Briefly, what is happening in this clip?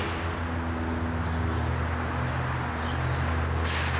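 A thin Scandi-ground carving knife.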